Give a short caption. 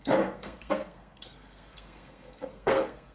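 Chopsticks and porcelain rice bowls clinking and knocking against each other and the wooden table as two people eat.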